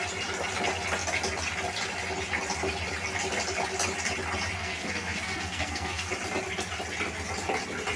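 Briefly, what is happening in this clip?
Water sloshing and gurgling at the mouth of a large flexible suction hose as it draws water off a concrete floor, over a steady low hum.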